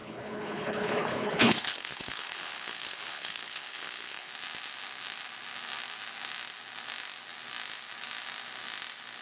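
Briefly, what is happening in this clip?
MIG welder arc crackling as a weld bead is laid on steel checker plate.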